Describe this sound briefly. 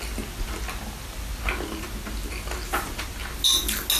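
Metal chopsticks clicking and scraping against a ceramic plate, picking up the last bits of black bean noodles, with chewing in between.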